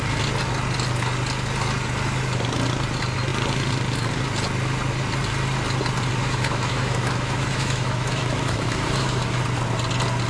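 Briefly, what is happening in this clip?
Quad bike (ATV) engine running at a steady low engine speed while riding over gravel, a constant low drone with rough noise from the ride over it.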